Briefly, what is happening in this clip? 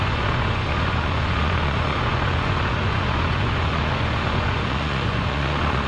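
A compressor running steadily: a constant low hum with an even hiss over it, unchanging throughout.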